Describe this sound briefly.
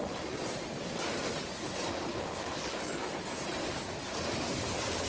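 Covered hopper cars of a BNSF freight train rolling past at close range: a steady rumble of wheels on rail, with frequent clacks as the wheels cross rail joints.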